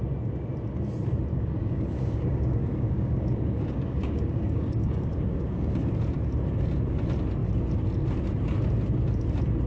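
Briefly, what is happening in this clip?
Truck diesel engine running at road speed, heard inside the cab as a steady heavy drone.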